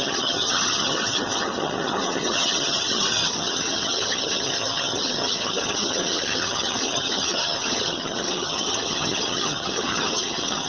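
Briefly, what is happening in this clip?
Water running steadily from a bathtub tap, turned on and left to settle at a medium-warm temperature.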